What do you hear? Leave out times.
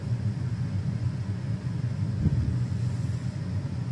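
A fan's steady low hum, with a few sharp clicks over it.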